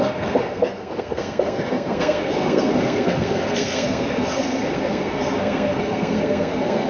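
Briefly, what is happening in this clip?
Série 500 electric commuter train running along the line, heard from beside the car's open side: a steady rumble of wheels on rail with a constant hum and occasional sharp clicks over the track.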